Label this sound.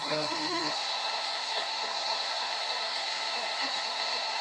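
hair dryer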